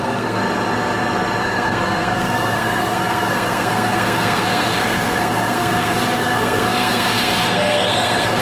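Deckel Maho CNC milling machine running: a steady mechanical whine of several held tones over a hiss that grows slightly louder.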